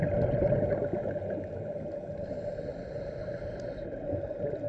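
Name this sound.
scuba bubbles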